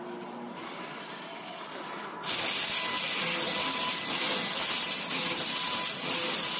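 Laser tube cutting machine at work on a square metal tube. A quiet machine hum, then about two and a half seconds in the cut starts suddenly with a loud, steady hiss from the cutting head as sparks spray.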